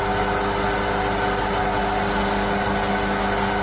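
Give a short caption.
Large metal lathe running steadily: an even motor-and-drive hum carrying several constant tones and a high whine.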